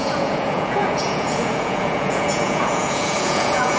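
Taiwan Railways push-pull Tze-Chiang express, an E1000 trainset, approaching through the tunnel to run through an underground station without stopping. A steady rail rumble grows slightly louder toward the end.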